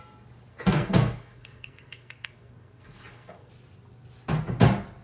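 Two short knocks of kitchen dishwashing clatter at the sink, each a quick double knock with a low thump, about half a second in and again near the end, with a few light clicks between them.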